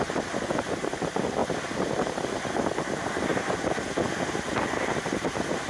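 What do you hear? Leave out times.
A car's cabin noise while driving.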